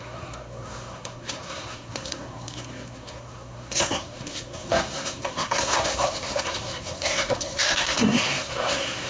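A dull fillet knife scraping and cutting through a mangrove snapper's rib cage on a plastic cutting board. From about four seconds in come irregular rustling and knocking handling noises as cloth rubs against the camera microphone while the camera is moved.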